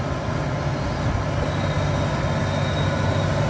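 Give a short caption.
Doosan DX225LC-3 crawler excavator's diesel engine running under load with its hydraulics working as the upper structure slews round and the boom lifts and lowers.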